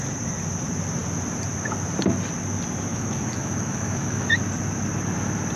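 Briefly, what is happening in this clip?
Steady high-pitched insect drone, crickets or similar.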